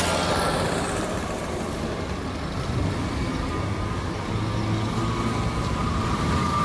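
A motor scooter passes close by at the start, its engine noise fading over the first second. After that comes steady street traffic noise, with another vehicle's engine growing louder near the end.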